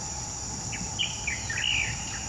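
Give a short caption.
Steady high-pitched insect chorus.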